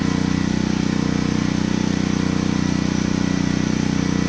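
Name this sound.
pressure washer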